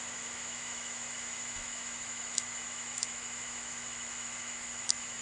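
Steady hiss with a constant hum, broken by three very short high ticks about two and a half, three and four and a half seconds in.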